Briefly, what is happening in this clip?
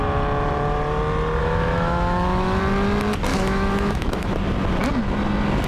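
Honda CBR sportbike's inline-four engine running under steady throttle while riding, its pitch slowly rising, with wind rush on the microphone.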